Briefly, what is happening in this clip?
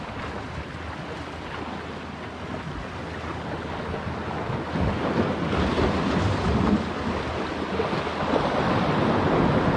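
Sea waves surging and breaking against shoreline rocks.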